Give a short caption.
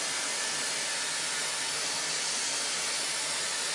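Steady hiss of a gas-and-oxygen torch flame on a glass lathe, heating borosilicate glass.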